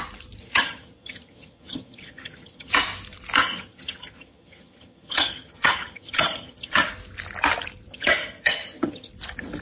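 Metal spoon stirring crumbled cooked sausage into chopped tomatoes in a crock-pot insert, knocking against the pot about a dozen times at uneven intervals, with soft wet stirring between the knocks.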